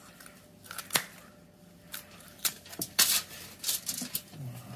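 Poultry shears cutting through a Cornish game hen's backbone: a series of sharp, separate snips and cracks as the blades close on bone, coming closer together in the second half as the backbone comes free.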